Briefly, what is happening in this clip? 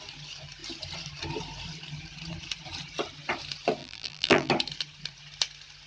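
Chopped onions sizzling in hot oil in a stainless steel pot while being sautéed.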